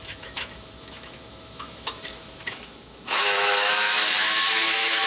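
Light clicks and clinks of metal parts being handled, then about three seconds in a cordless power ratchet starts and runs steadily, driving a bolt.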